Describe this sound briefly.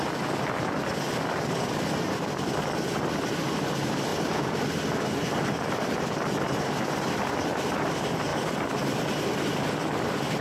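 Passenger train running at speed along the track, a steady rush of running noise mixed with wind buffeting a microphone held out beside the coach.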